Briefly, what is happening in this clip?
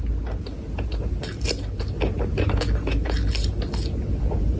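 Close-miked eating sounds: chewing of rice and curry eaten by hand.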